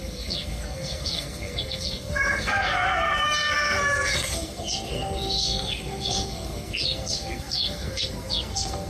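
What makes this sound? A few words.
rooster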